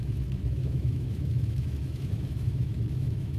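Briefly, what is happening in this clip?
Heavy rain drumming on a car's windshield and roof, heard from inside the car.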